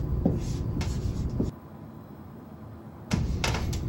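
Dry-erase marker writing on a whiteboard: short scratchy strokes with a couple of brief squeaks. The sound drops out for about a second and a half in the middle, then the strokes resume.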